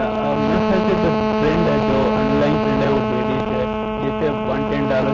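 Loud steady electrical hum with a stack of overtones swamping a remote guest's audio line, a man's voice faintly audible underneath. It is a line fault: his voice is not coming through properly and his words are unintelligible.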